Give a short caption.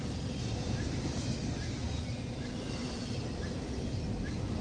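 Double-stack intermodal freight cars rolling past: a steady rumble of steel wheels on rail, with clickety-clack over rail joints and short high-pitched wheel squeals that come and go.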